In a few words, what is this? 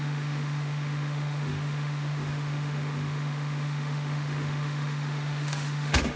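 fireworks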